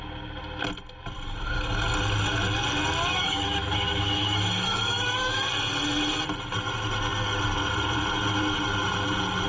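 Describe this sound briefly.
Kawasaki Z750's inline-four engine pulling away and accelerating.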